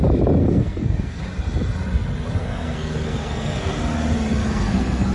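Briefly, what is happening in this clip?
Nissan Patrol Y61's common-rail turbo-diesel engine working in soft sand.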